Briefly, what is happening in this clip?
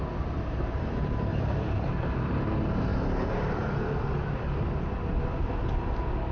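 City road traffic heard from a moving bicycle, a steady noise of passing cars.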